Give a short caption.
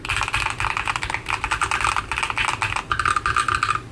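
Typing on a Keychron Q11 mechanical keyboard.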